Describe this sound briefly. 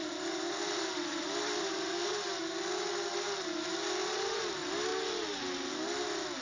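Racing quadcopter's DYS BE1806-2300KV brushless motors spinning KingKong 5040 bullnose props, heard from the onboard camera.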